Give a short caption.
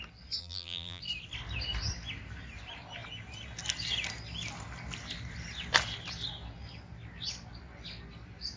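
Birds chirping and calling over a quiet open-air background, with scattered sharp clicks and taps.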